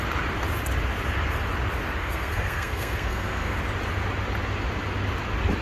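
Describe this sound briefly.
Steady low outdoor rumble.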